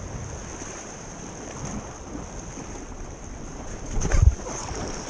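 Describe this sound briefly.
Sea surf washing and splashing around a rock close to the microphone, with wind on the mic.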